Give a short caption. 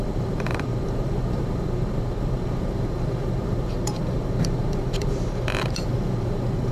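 Steady low room hum, with a few faint scattered clicks of metal surgical instruments (needle holder and forceps) handling suture on a plastic heart model.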